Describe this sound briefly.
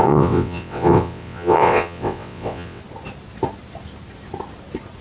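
A dog gnawing on a bone, with irregular wet crunches and cracks of its teeth on the bone.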